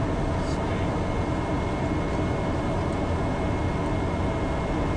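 Steady cockpit noise of an airliner on final approach: rushing airflow and a constant low hum, with a thin high tone above it.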